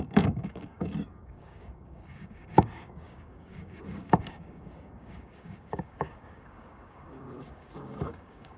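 Cleaver slicing a lemon into rounds, the blade knocking sharply on a wooden cutting board: about eight separate knocks at uneven intervals, the loudest about two and a half seconds in.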